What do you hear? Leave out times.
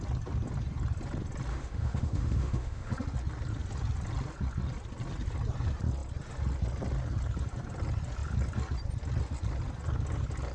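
Motorcycle engine running at low speed during a downhill off-road ride over rocky ground, picked up on the bike's own camera with a heavy, steady low rumble.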